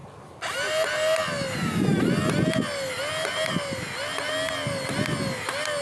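A click as a magazine snaps into a Worker Hurricane foam-dart blaster. About a second later its flywheel motors spin up to a high whine and it fires a rapid string of darts. Each shot is a sharp snap that drops the motor pitch, which then climbs back, the motors being run on an 11.1-volt LiPo battery.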